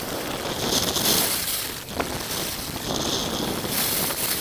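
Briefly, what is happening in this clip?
Wind rushing over a skier's camera microphone on a fast downhill run, mixed with the hiss and scrape of skis on snow.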